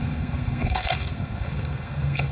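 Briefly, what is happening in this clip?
African spurred (sulcata) tortoise biting and chewing raw baby carrots: irregular crisp crunches, with a few sharper snaps as pieces break off.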